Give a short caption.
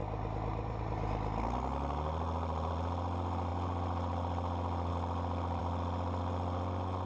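John Deere 4755 tractor's six-cylinder turbo diesel engine running under load while pulling a five-furrow Lemken Juwel 8 plough.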